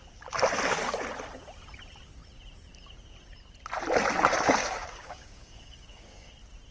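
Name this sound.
fish splash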